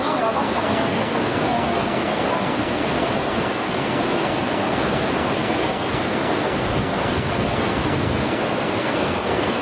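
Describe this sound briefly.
River water rushing steadily through a concrete channel, a loud, unbroken rush of falling and churning water.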